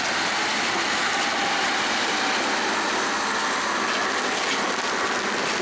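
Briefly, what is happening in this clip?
Bangladesh Railway Intercity express coaches rolling past at speed, with a steady rumble and rush of rail noise.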